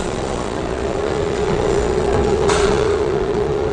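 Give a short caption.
Machinery inside a spring manufacturing plant: a steady machine hum over a low rumble.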